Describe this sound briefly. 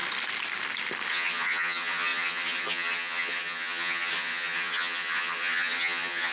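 Potato galettes with onions frying in two cast-iron skillets: a steady sizzle with many small, irregular crackles.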